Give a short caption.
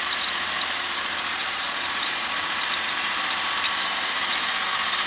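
John Deere 6155R tractor's six-cylinder diesel running steadily under load, pulling a four-furrow Kverneland reversible mouldboard plough and Packomat furrow press through the soil. A few sharp clicks stand out over the steady engine sound.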